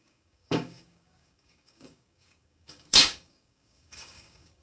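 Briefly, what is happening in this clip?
Handling sounds: a series of separate knocks, taps and clicks as a plastic glue bottle and a cardboard drum are picked up, tipped and set down on a glass tabletop.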